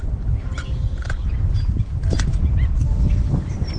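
Wind buffeting the camera microphone as a steady low rumble, with a few sharp clicks and faint short chirps scattered through it.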